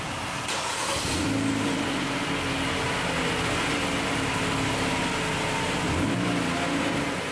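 A 2018 Jeep Compass's four-cylinder engine running, with a steady hum that grows fuller about half a second in.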